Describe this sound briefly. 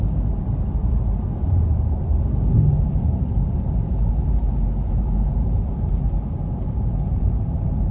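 Steady low rumble of a car driving at road speed, heard from inside the cabin: tyre and engine noise on the road.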